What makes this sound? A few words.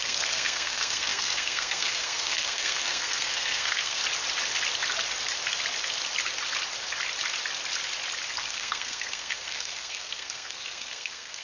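rain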